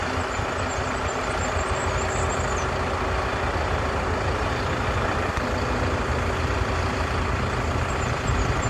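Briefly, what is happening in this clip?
Mobile crane's diesel engine running steadily while the crane lifts a large stainless-steel tank.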